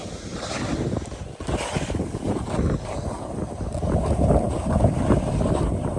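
Skis sliding and scraping over groomed, packed snow through a series of turns, swelling and easing with each turn, with wind rushing over the phone's microphone.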